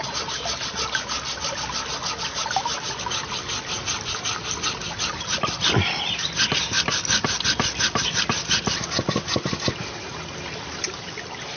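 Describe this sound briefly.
A shallow stream trickling over rocks, with wet splashing and squelching as hands work crab mash in water.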